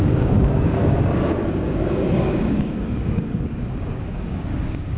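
Airbus A320-200 jet engines at takeoff thrust on the takeoff roll: a loud, steady rumbling jet noise that eases slightly after about three seconds.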